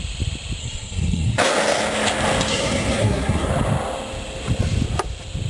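A single shot from an Eddystone US Model of 1917 bolt-action rifle in .30-06, about one and a half seconds in, followed by a sustained noisy tail that fades over about three seconds.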